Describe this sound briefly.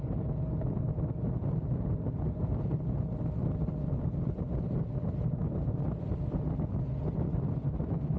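Steady low rumble with wind noise on the microphone, as from a vehicle in motion, and a faint steady hum above it.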